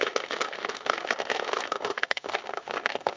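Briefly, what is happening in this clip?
Apple snails sizzling in a hot wok, with many sharp clicks of the shells knocking against each other and the metal.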